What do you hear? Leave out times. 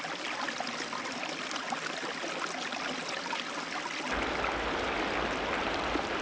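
Steady rush of running water in an otter exhibit pool.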